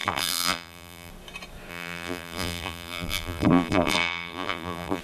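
Metal parts of a hard drive clinking and scraping as it is taken apart by hand: the aluminum platter and spacer rings are worked off the spindle. A short scrape comes at the start, then scattered light clicks, loudest in a quick cluster about three and a half to four seconds in.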